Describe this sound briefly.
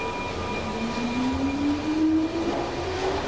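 Keihan electric train in an echoing underground station.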